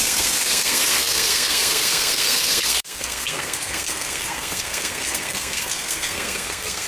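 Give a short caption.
Steady rain falling and pattering on roofs and walls.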